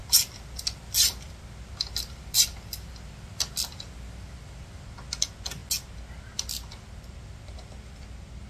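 Ratchet wrench clicking in short, uneven bursts as the 10 mm pressure-plate bolts of a Harley clutch are loosened a little at a time; the clicking stops about six and a half seconds in.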